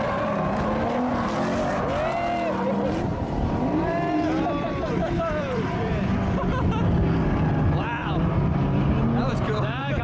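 Drift cars' engines revving and their tires squealing through slides, with people talking over it. The sound cuts off suddenly at the end.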